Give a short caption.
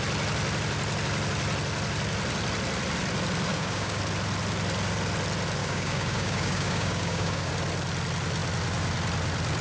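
Mitsubishi A6M5 Zero fighter's Nakajima Sakae 21 fourteen-cylinder radial engine running steadily with its propeller turning.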